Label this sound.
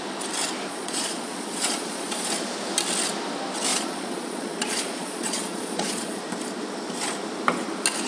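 spatula scraping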